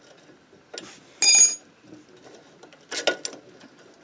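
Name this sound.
ratchet wrench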